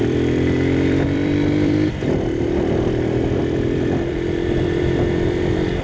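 Motorcycle engine pulling the bike along, its pitch climbing slowly, then a gear change about two seconds in and a steady drone at cruising speed. Near the end the engine note fades under wind noise on the microphone.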